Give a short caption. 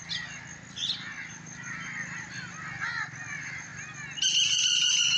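Outdoor birds calling: scattered faint chirps.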